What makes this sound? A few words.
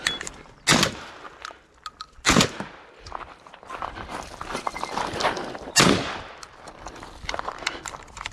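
gunshot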